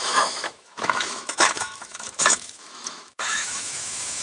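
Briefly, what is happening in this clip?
Irregular knocking and scraping as a circular saw and its cord are handled on an asphalt-shingle roof.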